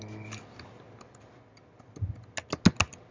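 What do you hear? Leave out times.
Computer keyboard keystrokes clicking faintly and irregularly as code is typed.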